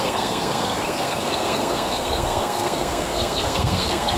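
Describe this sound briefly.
Birds chirping and singing over a steady outdoor background hiss.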